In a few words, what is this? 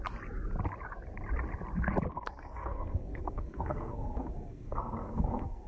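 water splashing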